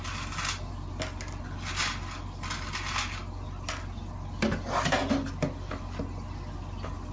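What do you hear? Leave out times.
Foam core board walls being handled and pinned together at the corners: scattered light clicks, taps and rubbing.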